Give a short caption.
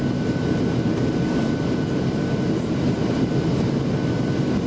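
Steady cabin noise of a Boeing 737-700 on descent, heard from a window seat over the wing: a deep, even rumble of airflow and the CFM56-7B engines, with a faint steady whine on top.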